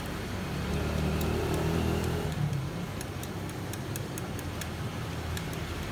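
A motor vehicle's engine running, swelling louder for a couple of seconds about half a second in and then easing back to a steady rumble, with light clicks of chopsticks against a small ceramic dish as wasabi is stirred into soy sauce.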